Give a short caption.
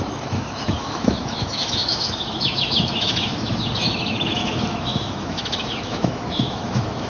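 A Lusitano horse's hooves thudding dully and irregularly on a sand arena as it goes round on the lunge line.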